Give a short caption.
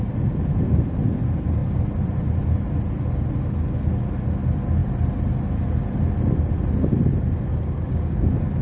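Steady low marine engine drone.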